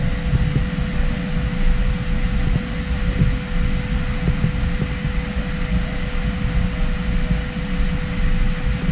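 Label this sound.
fan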